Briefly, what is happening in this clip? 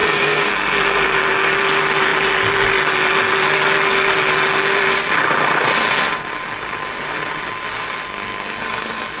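Graetz Comedia 616 valve radio tuned across the long-wave band, its loudspeaker giving only static hiss with no station.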